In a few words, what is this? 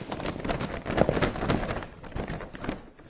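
wrapping paper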